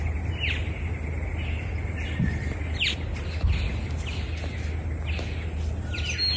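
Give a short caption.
Birds calling.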